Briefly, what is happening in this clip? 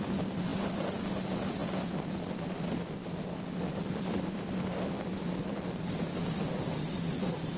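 The electric motor and propeller of an Art-Tech Diamond 2500 RC powered glider running at a steady drone, picked up by a camera riding on the plane, with airflow rushing over the microphone.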